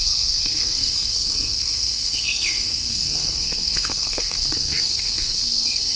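Steady high-pitched drone of insects (crickets or cicadas) in the trees, with a few faint ticks about three and a half seconds in.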